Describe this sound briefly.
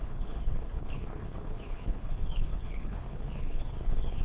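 Wind buffeting the microphone with a low rumble, while a bird gives a dozen or so short, curved chirps.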